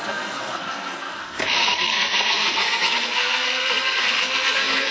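Electric countertop blender motor starting suddenly about one and a half seconds in and running steadily at full speed, its whine rising slightly, then stopping abruptly at the end. A steady rushing hiss comes before it.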